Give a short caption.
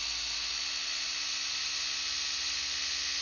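Rupes Nano mini polisher running steadily in rotary mode at speed 3, its small yellow foam pad spinning with primer polish against piano-black plastic trim: a steady high whine.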